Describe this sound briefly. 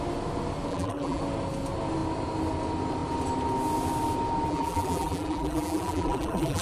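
Ikarus 415 city bus under way, its ZF 4HP 500 automatic gearbox whining over the DAF LT 160 diesel. The whine holds steady, easing slightly in pitch.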